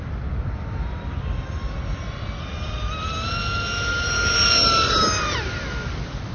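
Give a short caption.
High-pitched electric whine of the Cozy RC M950 speedboat's RocketRC 4092 1520kV brushless motor and prop at full speed, growing louder as the boat approaches over a steady low rumble.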